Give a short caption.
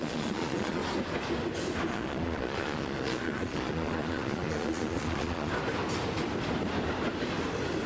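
Double-stack intermodal freight train's loaded well cars rolling past close by: a steady rumble of steel wheels on rail, with scattered clicks and clanks from the wheels and cars.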